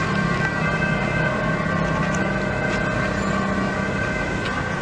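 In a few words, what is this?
ambulance siren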